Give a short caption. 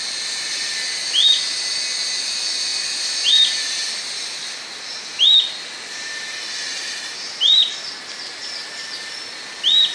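Atlantic royal flycatcher calling.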